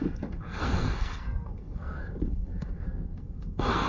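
A man breathing hard while straining against a big hooked fish, with two heavy breaths, one about a second in and one near the end. Wind rumbles steadily on the microphone.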